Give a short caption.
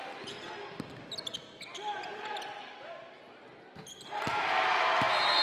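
Live sound of a basketball game in a gym: a basketball bouncing on the court and indistinct shouts from players and spectators.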